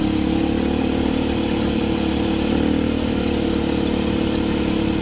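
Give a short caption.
Small ATV (quad bike) engines running steadily as the quads ride along.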